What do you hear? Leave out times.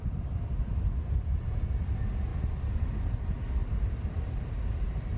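Boeing 737 jet engines during departure: a loud, steady low rumble that sets in suddenly and holds.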